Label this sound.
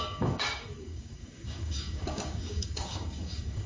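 clinking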